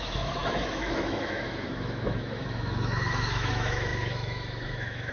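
A heavy motor vehicle passing close by, its low engine hum building to its loudest past the middle and fading toward the end, over street noise.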